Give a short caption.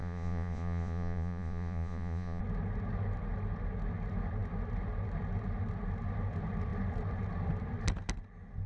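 Loud, steady wind rumble on a bike-mounted camera's microphone, with tyre and road noise, from a road bike riding at race speed in a pack.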